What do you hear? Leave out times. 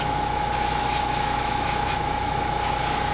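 Small airbrush compressor running with a steady hum, under the hiss of an airbrush spraying paint, the hiss swelling in a few short spells.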